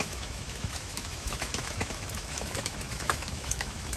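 Wood fire crackling under a hanging cooking pot: sharp, irregular pops and ticks over a low steady rumble.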